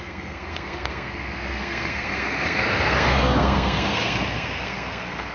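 A vehicle passing by: a rushing noise with a low rumble that swells to its loudest about three seconds in, then fades.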